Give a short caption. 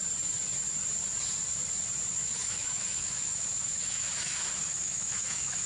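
Steady high-pitched drone of insects over a low outdoor rumble.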